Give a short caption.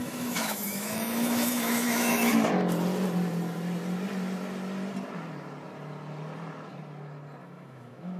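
A car accelerating hard and pulling away.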